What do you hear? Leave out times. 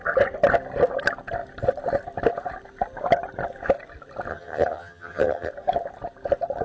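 Water bubbling and gurgling around a submerged camera, with many sharp knocks and clicks.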